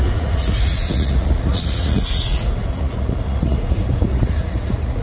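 An express train's coach running at speed, heard from inside: a steady low rumble of wheels on rail with scattered knocks over joints and points. Two short rushes of hiss come about a second and two seconds in.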